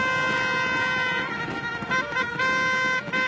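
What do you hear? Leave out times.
Several horns sounding long, held notes together, over the dense crackling and popping of a fireworks display.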